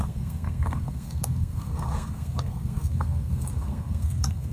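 A Shih Tzu chewing and licking at its paws, faint small wet clicks and smacks a few times a second over a low steady room hum.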